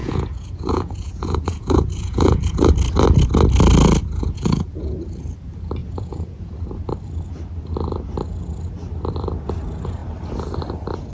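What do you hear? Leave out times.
Domestic cat purring close to the microphone.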